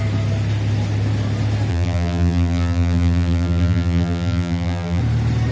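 CFMOTO CForce ATV's engine running loud and steady as the quad rides along, with no clear revving.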